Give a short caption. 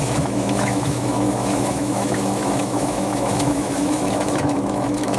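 Drum-style chicken plucker running steadily, its motor humming under the churning of a scalded chicken tumbling against the rubber plucking fingers, with a hose spraying water into the drum.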